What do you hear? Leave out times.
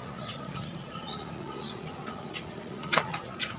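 Steady high-pitched insect trill.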